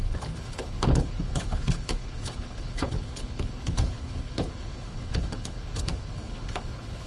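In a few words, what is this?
fishing reel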